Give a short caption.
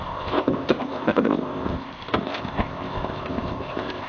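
Electric mountain bike rolling over a rough dirt trail, wind buffeting the handlebar-mounted camera's microphone, with tyre rumble and scattered knocks and rattles from the bike over bumps.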